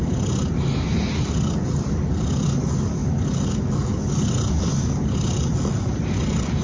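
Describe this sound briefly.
A Munchkin cat purring: a faint, steady low rumble.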